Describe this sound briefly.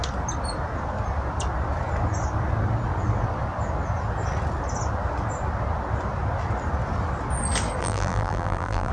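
Small birds giving short, high chirps scattered through.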